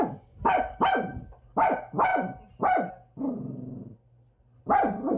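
Dog barking excitedly at a lizard it sees through a window: a rapid run of about seven sharp barks, a brief low growl, then two more barks near the end.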